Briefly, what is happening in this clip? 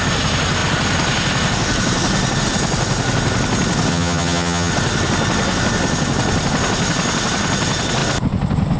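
Boeing CH-47 Chinook tandem-rotor helicopters running with their rotors turning: a loud, steady, rapid rotor chop with thin, high turbine whine over it. The sound changes abruptly a few times.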